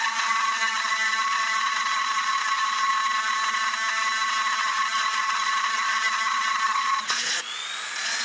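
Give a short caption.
Dremel rotary tool with a fine glass drill bit spinning up to a steady high whine.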